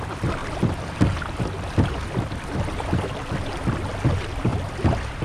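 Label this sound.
kayak pedal drive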